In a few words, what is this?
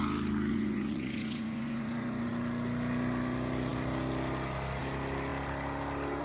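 race car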